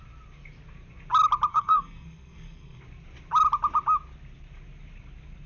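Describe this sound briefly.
Zebra dove cooing.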